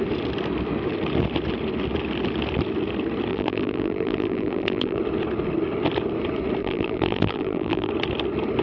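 Mountain bike rolling fast down a dirt track, picked up by the bike's on-board camera: a steady rumble of wind and tyres on gravel, with scattered clicks and knocks as the bike rattles over bumps.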